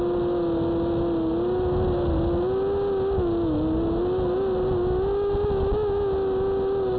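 Small FPV drone's motors and propellers whining on board, a loud steady buzz whose pitch wavers slightly with the throttle and dips briefly about three and a half seconds in.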